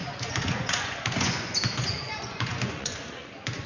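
Several basketballs bouncing on a hardwood gym floor in quick irregular knocks as players dribble and shoot, with a brief high sneaker squeak about two seconds in, all echoing in a large gym.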